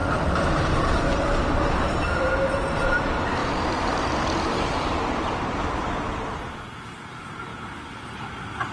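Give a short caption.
Melbourne tram running along street track with road traffic around it.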